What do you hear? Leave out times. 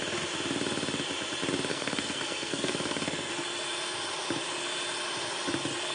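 Electric hand mixer running steadily, its beaters whipping a foamy batter in a plastic bowl.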